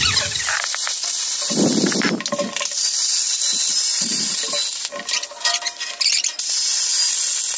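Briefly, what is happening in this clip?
Plasma cutter torch hissing steadily as it cuts along the edge of quarter-inch steel plate. The hiss breaks off briefly several times as the cut stops and restarts.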